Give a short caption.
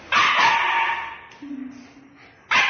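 Siberian husky puppy barking in play.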